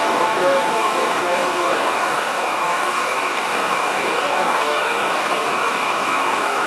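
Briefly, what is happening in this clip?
Model train running along the track: a steady whir of the locomotive's motor and wheels on the rails, with a few faint clicks.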